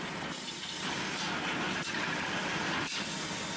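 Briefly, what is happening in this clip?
Automatic parallel paper tube making machine running.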